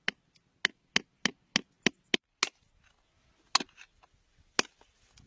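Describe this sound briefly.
Hammer striking a steel chisel against rock.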